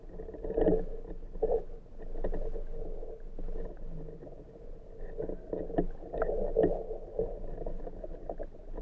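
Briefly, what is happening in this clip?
Underwater sound picked up through a camera's waterproof housing: a muffled wash of water with many short clicks and knocks.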